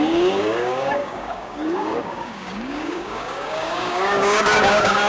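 Car engine revved hard several times, its pitch climbing with each rev and held high near the end, with tyres squealing for about a second and a half around four seconds in, as in a burnout or donut.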